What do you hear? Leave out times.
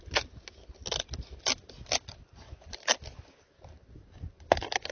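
Sickle-shaped tapping knife cutting and scraping the fibrous crown of a palmyra palm: a string of sharp, irregular cracks and crunches with scratchy rasping between.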